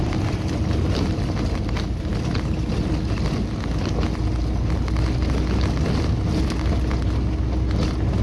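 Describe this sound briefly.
Tofaş Kartal car driving over a rough dirt track, heard from inside the cabin. The engine runs with a steady hum under a low road rumble, and the body knocks and rattles over the bumps.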